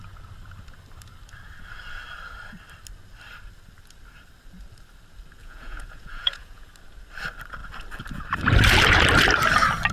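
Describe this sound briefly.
Scuba diver breathing through a regulator underwater: hissing inhalations and loud bubbling exhalations.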